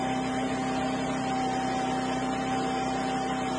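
Hydraulic helical-pier installation rig running steadily as its torque motor screws a galvanized helical pier lead section into the ground: an even engine-and-pump hum with a couple of held whining tones.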